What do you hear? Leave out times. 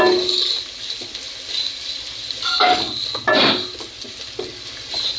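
Sliced onions sizzling as they fry in a pot, stirred with a spatula that scrapes and taps against the pot over and over.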